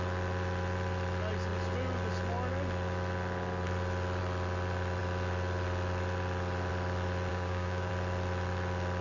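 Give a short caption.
Paramotor's two-stroke engine and propeller going to full throttle for takeoff.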